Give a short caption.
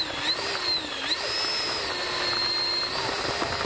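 RC airplane's electric motor and propeller, recorded from a camera on board, running on the ground as it taxis.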